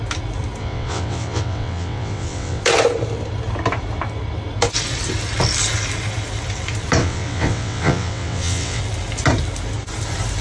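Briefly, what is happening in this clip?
Beaten egg sizzling faintly in a hot nonstick frying pan, with sharp taps and scrapes of a utensil as the egg sheet is worked and folded.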